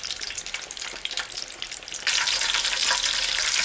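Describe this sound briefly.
Panko-breaded pork cutlet (tonkatsu) deep-frying in hot oil: a dense, steady crackling sizzle with a few sharper pops.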